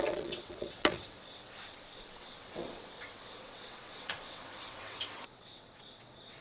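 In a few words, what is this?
kitchen utensils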